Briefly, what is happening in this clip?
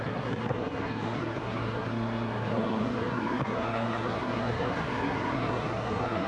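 Jet boat engine running hard, with water rushing past the hull.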